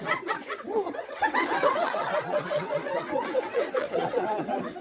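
A crowd of people laughing and chuckling together, many voices overlapping, with some talk mixed in.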